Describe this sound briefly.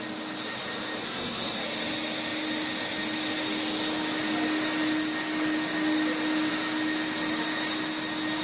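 Canister wet-and-dry vacuum cleaner running steadily with a constant motor hum, its hose sucking up debris from the floor.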